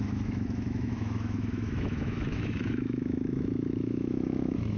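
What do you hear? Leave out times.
Pit bike engine running while riding. Its pitch shifts up and down several times with throttle and gear changes.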